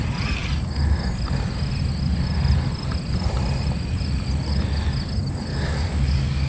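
Insects chirping in a steady, rapidly pulsing high trill over a low background rumble.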